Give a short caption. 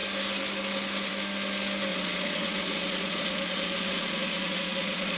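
Two torches of a double-head circumferential seam welder arc-welding the seam of a rotating steel LPG cylinder: a steady hiss and crackle over a steady hum.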